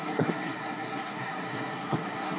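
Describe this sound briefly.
Irregular clicks from a computer mouse and keyboard, a dozen or more short sharp clicks over a steady electrical hum with a faint constant tone.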